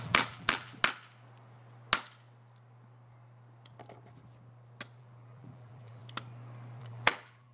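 Hammer striking the handle of a screwdriver wedged into a Magic 8 Ball's plastic shell, trying to crack it open: five quick sharp blows, then one more, then a few faint taps, with two more sharp knocks near the end. A steady low hum runs under the blows until just before the last knock.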